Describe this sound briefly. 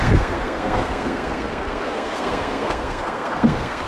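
Fast river current rushing and churning around an open canoe, with a few brief knocks and splashes.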